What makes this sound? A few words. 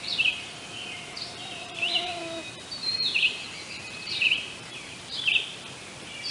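animal chorus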